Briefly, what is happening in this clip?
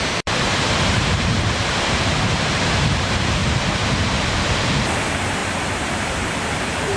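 Ulaan Tsutgalan waterfall, about 24 m high, pouring into its plunge pool: a steady rush of falling water.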